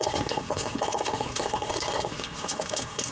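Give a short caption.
Hands pressing and smoothing raw minced beef-and-pork meatloaf mixture flat on baking paper, a wet squishing in irregular short strokes.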